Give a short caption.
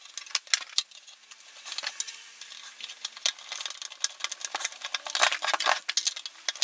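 Irregular small metallic clicks, clinks and scrapes as hand tools, a metal rod and pliers, work on the receiver's metal chassis, screws and brass connector. The clicks come thick and fast throughout.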